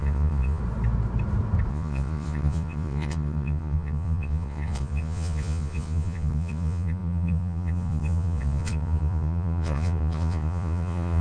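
Ford Fiesta ST with a Mountune cold air induction kit running at low revs, a steady rumble heard from inside the cabin, with the turn-signal relay ticking in a steady tick-tock. Near the end the revs start to rise as it accelerates.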